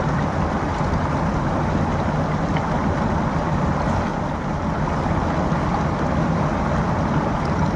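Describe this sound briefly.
Shallow stream flowing through an open channel in the ice close to the microphone: a steady, even rush of running water.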